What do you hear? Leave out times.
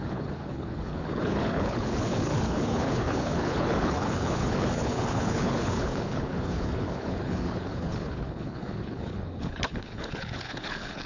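Wind rush and the hum of a Skyhunter FPV plane's pusher propeller, heard through its onboard camera's microphone as it comes in low to land.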